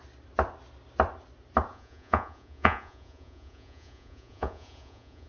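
A knife chopping down through a log of soft dough onto a wooden butcher-block counter, knocking on the wood with each cut. Six regular chops come a little over half a second apart, then a pause and one more chop near the end.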